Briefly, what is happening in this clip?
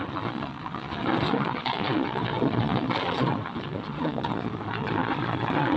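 JCB 3DX backhoe loader's diesel engine running under load while its bucket scrapes and knocks through loose stones, with repeated irregular clattering of rock.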